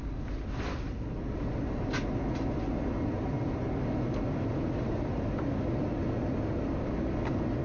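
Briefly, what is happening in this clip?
Airbus A321 cabin noise at a front window seat: a loud, steady rumble of the jet engines and rolling gear as the airliner moves along the ground after landing.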